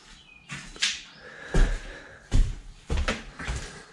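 Footsteps and knocks of someone walking across a bare, debris-strewn floor in an empty room, about half a dozen irregular thuds.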